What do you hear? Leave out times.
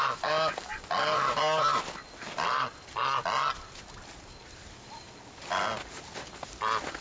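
Domestic geese honking in bouts of repeated honks.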